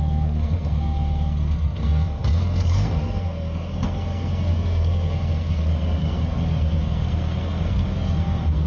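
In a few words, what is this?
truck engine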